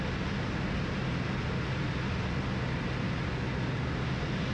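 Steady drone of a Cessna Turbo Centurion's engine and propeller in flight, under an even rush of wind noise.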